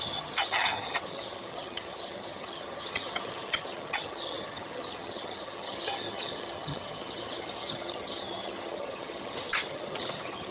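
Scattered sharp metallic clinks and taps as steel hydraulic cylinder parts are handled: the piston being worked off the threaded rod. The loudest clinks come about half a second in and again near the end.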